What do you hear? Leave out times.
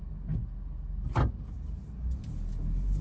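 Car driving on a mud- and water-covered road, heard from inside the cabin.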